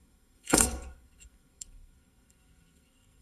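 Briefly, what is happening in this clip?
Small clicks and rustles of fine silver wire being handled and pushed through the metal tags of a rotary switch.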